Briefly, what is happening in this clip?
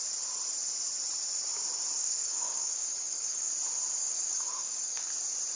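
Steady high-pitched chorus of insects in summer vegetation, unbroken throughout.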